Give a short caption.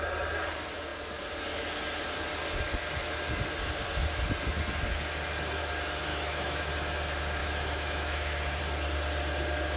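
Pressure washer running an undercarriage cleaner attachment, its nozzles spraying water against a car's underbody: a steady hiss of spray over a low motor hum.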